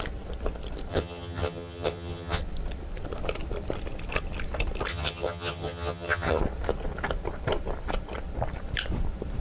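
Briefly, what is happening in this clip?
Close-miked chewing and biting of tteokbokki, chewy rice cakes in thick spicy red sauce, with wet mouth clicks throughout.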